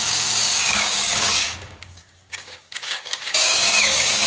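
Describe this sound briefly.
Corded electric drill boring a row of holes into the edge of a wooden door for a mortise lock pocket, its motor whine sagging and recovering as the bit bites into the wood.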